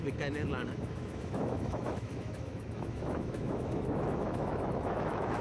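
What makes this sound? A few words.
vehicle wind noise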